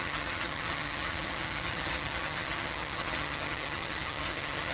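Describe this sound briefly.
Steady electrical hum and hiss on the control-room audio feed, with a few faint brief sounds scattered through.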